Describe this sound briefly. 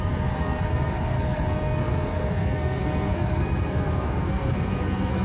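Harvest machinery engine running steadily with a low rumble and a few steady whining tones.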